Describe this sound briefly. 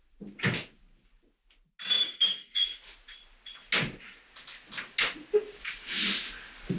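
A door opening and shutting and glass beer bottles clinking, with several knocks and clicks.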